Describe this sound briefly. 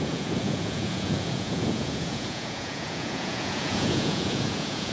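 Ocean surf breaking and washing up the sand, rising and falling with each wave, with wind buffeting the microphone.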